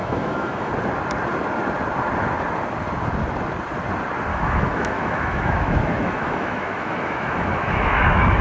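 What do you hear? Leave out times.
Boeing 777 jet airliner on final approach with its landing gear down.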